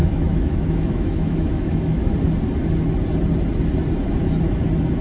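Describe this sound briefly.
Cabin noise inside an Airbus A320 taxiing, engines at low thrust: a steady low rumble.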